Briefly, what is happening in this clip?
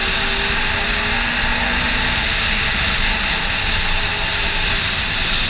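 Snowmobile engine running at speed under a steady rush of wind noise.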